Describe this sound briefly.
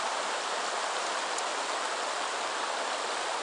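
Shallow mountain stream rushing steadily over rocks in a white-water riffle, with a few faint ticks.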